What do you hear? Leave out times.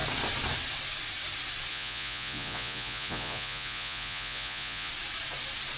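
Noodles and cabbage sizzling in a hot frying pan over a gas flame while being stirred, the sizzle swelling a few times.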